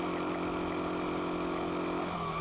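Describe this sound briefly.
Motorcycle engine running.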